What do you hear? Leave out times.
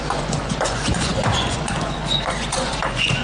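Celluloid-era table tennis ball being hit back and forth in fast rallies: sharp clicks of the ball off the rubber-faced bats and bounces on the table, several points in a row with short pauses between them.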